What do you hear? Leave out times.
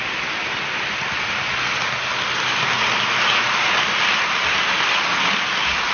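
OO gauge Bachmann Class 20 model diesel locomotive and its wagons running along model track, a steady rushing rattle of wheels and mechanism. It grows louder as the train approaches, is loudest as it passes, and eases only slightly afterwards.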